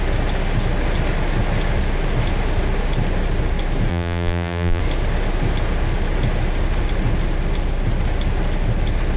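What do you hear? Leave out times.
Heavy rain and floodwater rushing down a street, a steady loud rush of noise with no breaks.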